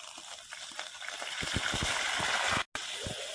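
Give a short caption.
Hot ghee tempered with bay leaf sizzling as it meets the wet khichdi: the tadka being added.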